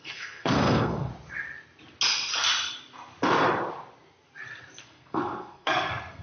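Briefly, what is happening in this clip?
Loaded barbell with rubber bumper plates set down hard on a rubber gym floor over and over during barbell reps.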